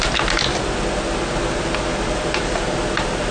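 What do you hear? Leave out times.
Computer keyboard keys being pressed.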